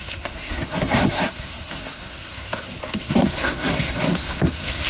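Cleaver slicing through boiled pork udder and knocking down onto a wooden chopping board, several separate knocks a second or more apart.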